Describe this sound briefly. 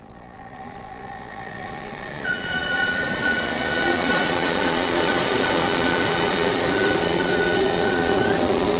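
Water pump on a valve test rig starting up.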